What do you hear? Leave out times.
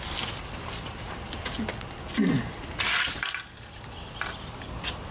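Small metal-tined rake scraping and tapping on a concrete sidewalk among leafy clippings in scattered strokes.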